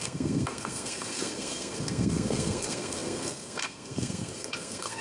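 Kitchen utensils at work: a spoon stirring and scraping in a mixing bowl, with a few sharp clinks, the clearest a little under four seconds in.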